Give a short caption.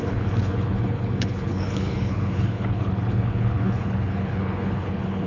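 Steady low motor drone that holds one pitch throughout, with a few faint clicks over it.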